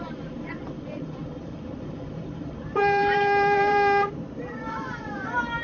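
A vehicle horn sounds one loud, steady blast lasting just over a second, over the steady low rumble of a moving vehicle.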